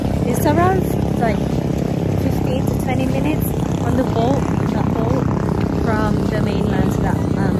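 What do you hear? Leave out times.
A small boat's engine runs with a steady low drone while a woman talks over it.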